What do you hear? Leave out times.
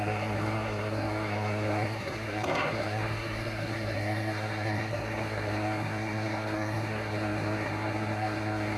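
JCB 3DX backhoe loader's diesel engine running steadily while the backhoe arm digs.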